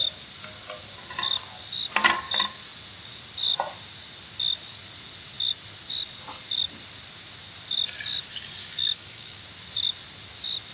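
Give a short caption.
Scattered clicks and knocks of a wooden spoon stirring diced vegetables in a steel cooking pot. Under them runs a steady high-pitched whine with short chirps at fairly even spacing.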